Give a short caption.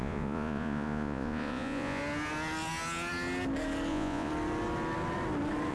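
Kawasaki Ninja ZX-10R inline-four engine accelerating on the road.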